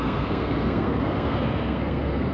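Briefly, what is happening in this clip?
Road traffic noise: a car passing by.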